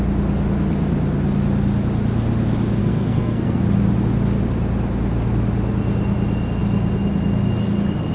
Namur, Belgique - Boat on the Sambre river
The container ship called Alain (IMO 226001470) is passing on the Sambre river.